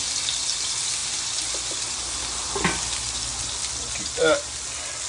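Bacon and eggs sizzling on a hot flat-top griddle, a steady hiss. There is a light knock about two and a half seconds in and a brief voice near the end.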